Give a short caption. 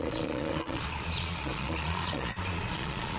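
Bird chorus: many small birds calling in short, high chirps that drop in pitch.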